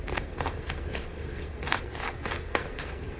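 A deck of tarot cards being shuffled by hand: a faint, irregular patter of cards riffling and tapping against each other, several light clicks a second, over a steady low hum.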